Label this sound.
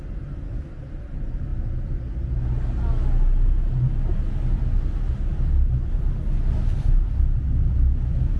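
boat engine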